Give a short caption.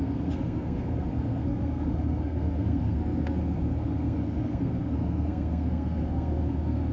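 Airbus A380 cabin noise in flight: a steady low rumble of the jet engines and rushing airflow, heard from inside the cabin.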